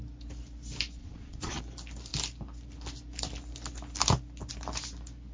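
Clear plastic page protectors and sleeved sticker kits being handled and shuffled, crinkling and rustling in scattered short bursts. There are a couple of sharper crackles about two and four seconds in.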